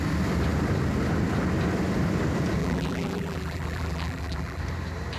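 A boat's engine running steadily with a loud low rumble, over the churning rush of its wake water; the rumble eases slightly about three seconds in.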